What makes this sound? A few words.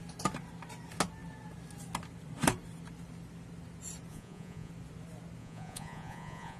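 multimeter probe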